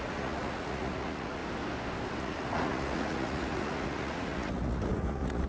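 Storm wind buffeting the microphone over waves breaking and churning around dock pilings, a loud, steady rushing noise that thins in its higher part about four and a half seconds in.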